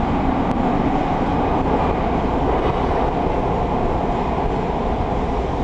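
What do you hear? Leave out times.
Inside a moving MARTA rail car.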